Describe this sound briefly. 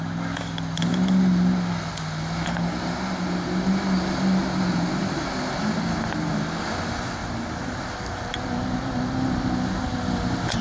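Range Rover engine pulling through a river crossing about 1.2 m deep, its revs rising and falling as it works through the water, over the steady rush of the river.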